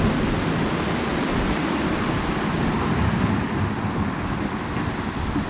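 Steady rush of a shallow, rocky river running over stones, with a few faint high chirps.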